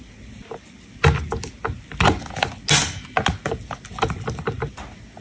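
Hard plastic and metal clicks and knocks of a kids' bike's snap-on pedal being handled at its push-button crank mount: a quick run of sharp taps starting about half a second in, the loudest about two and a half seconds in with a brief scrape.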